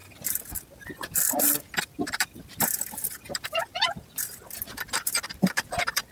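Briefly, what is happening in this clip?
Scattered clicks, taps and scrapes of hands and a tool working at a bicycle's rear axle, chain-tension adjuster and chain, slackening an over-tight chain.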